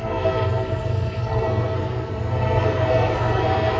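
Freight locomotive's air horn, on the lead unit, CSX GE ES44AC-H #3208, sounding one held blast that grows louder as the train nears, over a steady low rumble.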